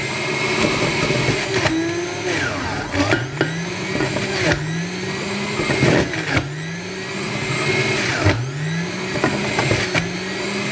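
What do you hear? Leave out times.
Electric centrifugal juicer grinding beetroot. The motor's pitch sags and climbs back up again and again as chunks are pressed onto the spinning cutting disc, with scattered knocks and rattles from the pieces.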